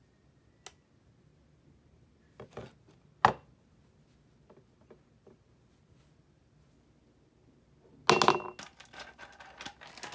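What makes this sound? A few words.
packing paper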